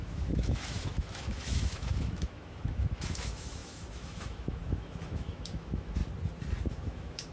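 Aluminium tripod being handled as its legs are adjusted: rustling, and two short sharp clicks in the second half, over a steady low rumble.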